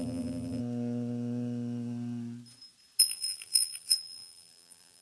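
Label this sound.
chanting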